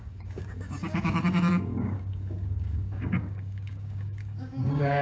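Sheep bleating twice, each bleat quavering. The first comes about a second in, and the second, lower-pitched one comes near the end, over a steady low hum.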